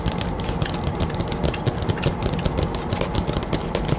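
Quick, irregular fingertip and fingernail tapping and clicking on a paperback book's cover, over a steady low hum.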